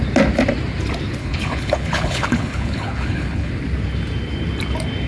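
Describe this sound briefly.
Splashing and sloshing as someone steps into shallow, muddy pond water.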